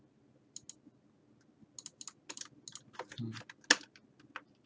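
Computer keyboard being typed on: a dozen or so irregular keystrokes, bunched together in the second half, with one sharper clack about four seconds in.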